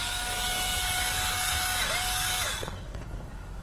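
Cordless screwdriver with a Torx bit running in a steady whine on a steering-column clock spring screw. The whine dips briefly about two seconds in, then stops just before three seconds.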